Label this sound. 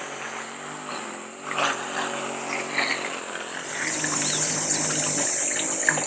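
engine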